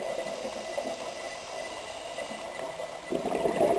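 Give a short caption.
Scuba regulator exhaust bubbling underwater as a diver breathes out.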